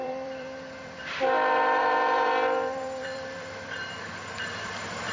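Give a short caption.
Union Pacific diesel locomotive's air horn sounding the grade-crossing signal as the train approaches.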